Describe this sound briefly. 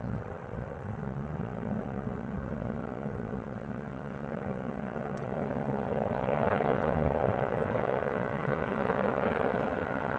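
Steam locomotive 70013 Oliver Cromwell, a two-cylinder BR Standard Class 7 'Britannia' Pacific, running fast with a steady exhaust beat that grows louder as the train approaches.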